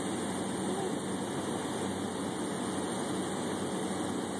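Steady drone of a light aircraft's engine heard from inside the cabin, with a constant low hum.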